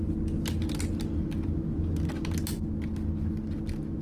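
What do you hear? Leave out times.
Light, scattered plastic clicks and taps as a laptop's battery latches are slid and the battery is lifted out of its bay, over a faint steady low hum.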